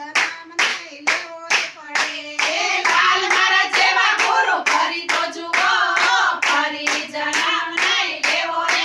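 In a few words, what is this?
singing and clapping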